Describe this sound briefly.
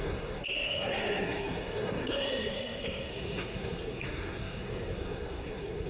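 A badminton rally in a large, echoing hall: sharp racket strikes on the shuttlecock.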